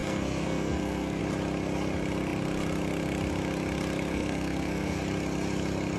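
An engine idling steadily, a constant low hum with an even hiss over it.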